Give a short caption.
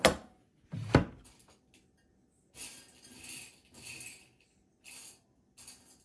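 Kitchen handling sounds.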